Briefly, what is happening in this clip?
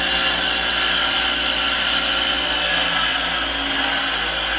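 Electric motor of an electrospinning disc collector spinning the steel shaft and disc, a steady whir with a high whine.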